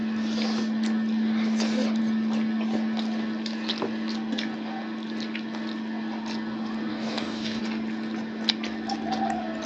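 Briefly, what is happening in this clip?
Close-up eating sounds: hands squishing and mixing rice on stainless steel plates, with chewing and many short scattered clicks and clinks.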